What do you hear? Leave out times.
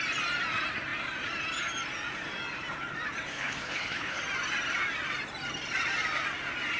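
A large flock of gulls calling without pause, many high squealing calls overlapping, as they crowd over a netful of fish. A low steady hum runs underneath.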